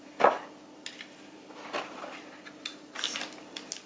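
Small hard plastic robot-vacuum accessories being handled and unpacked: a sharp knock about half a second in, then a few lighter clicks and a brief crinkle of a plastic bag.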